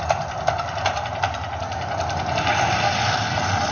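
Man-made volcano attraction erupting: a steady low rumble and rushing fire noise from its flame jets, with scattered sharp crackles. The rushing grows louder about two and a half seconds in.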